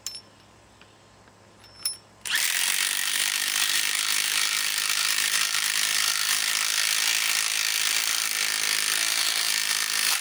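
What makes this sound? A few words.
impact wrench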